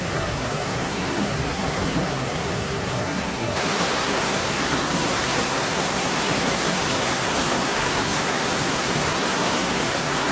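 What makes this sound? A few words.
flood river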